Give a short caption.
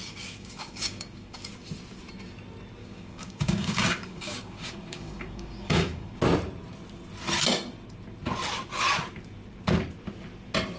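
Heavy cleaver chopping a raw whole chicken on a wooden cutting board: irregular sharp knocks as the blade goes through the bird and strikes the board, a few of them hard, with quieter cutting and scraping between.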